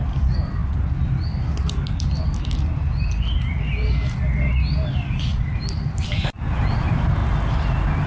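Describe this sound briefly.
Many small birds chirping in the park's trees, short repeated calls throughout, over a steady low rumble.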